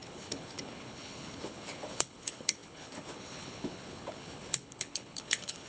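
Light metallic clicks and scrapes of a steel push tool working a spring-wire pin retainer down over the trigger-group pins inside a Saiga 12 receiver: a few separate clicks about two seconds in, then a quicker run of clicks near the end.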